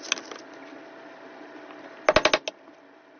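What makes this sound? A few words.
hand tools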